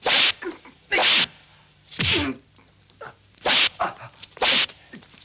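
Film foley of a whip lashing a bare back: five sharp cracks, about one a second.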